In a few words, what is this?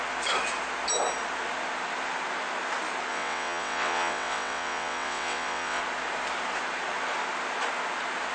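pressurized hiss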